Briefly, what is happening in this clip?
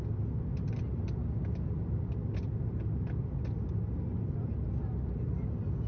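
Steady low rumble of an Airbus A330-900neo's Rolls-Royce Trent 7000 engines and the airflow over the airframe, heard inside the cabin on final approach with the flaps extended.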